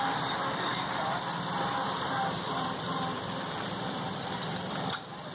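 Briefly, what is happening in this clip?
Engine of a 1928 Plymouth homemade tractor running steadily at low speed as it drives slowly past.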